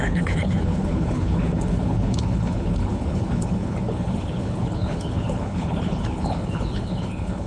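Fountain water running steadily, a constant even flow that eases off a little over the seconds.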